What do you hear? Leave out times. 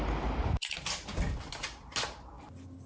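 Kitchen knife slicing through a peeled banana and knocking on the chopping board.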